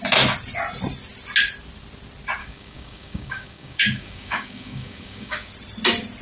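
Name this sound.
model train motor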